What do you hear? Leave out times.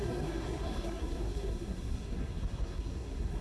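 Freight train of tank cars rolling past over a grade crossing, wheels clicking and rumbling on the rails.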